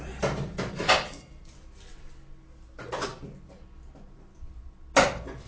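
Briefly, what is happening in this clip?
A few clunks and knocks from the steel door and A panel of a Mk1 Mini being handled while the door is test-fitted.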